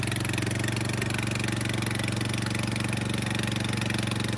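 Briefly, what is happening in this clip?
Small OHV engine running steadily at an even idle.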